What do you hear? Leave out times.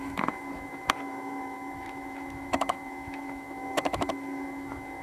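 Antlers of young red deer stags clacking together as they spar.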